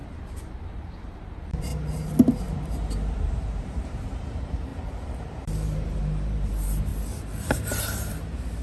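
Kitchen knife cutting through a tomato on a wooden cutting board near the end: a sharp tap as the blade meets the board, then a short rasping slice. About two and a half seconds in there is a single loud knock, over a low steady rumble.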